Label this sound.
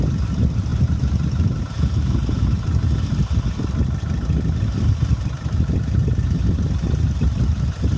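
truck engine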